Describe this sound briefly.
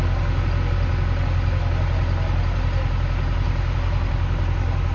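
Tractor's diesel engine running steadily under load as it pulls a potato planter, a constant low drone throughout.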